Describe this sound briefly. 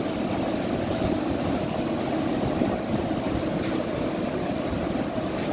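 Cotton ginning factory machinery running: a steady drone with a constant low hum that holds level throughout.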